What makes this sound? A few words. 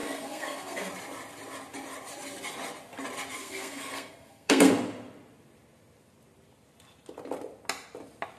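pot stirring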